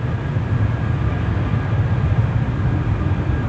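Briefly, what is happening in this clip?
Airbus A320's IAE V2500 turbofan engines running at high power during a stationary ground engine run: a steady deep rumble with a faint whine above it, growing gradually louder as power is increased.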